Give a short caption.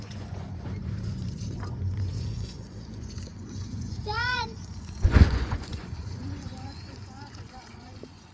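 Muffled rustling and handling noise from a covered camera over a steady low hum, with faint voices.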